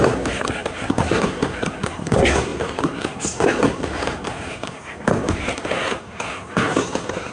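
Boxing gloves punching a freestanding padded punching bag: sharp thuds at uneven intervals, some in quick pairs.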